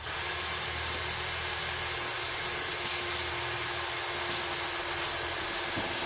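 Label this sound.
cordless drill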